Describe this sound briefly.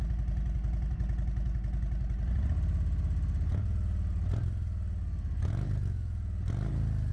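Harley-Davidson Road Glide Special (FLTRXS) V-twin running through its twin exhaust pipes, blipped and revved several times between spells of idle; a deep, thick exhaust note.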